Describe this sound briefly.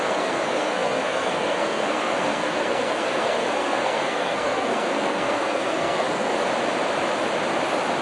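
Water jetting from the spillway gates of the Cahora Bassa dam and plunging into the gorge below.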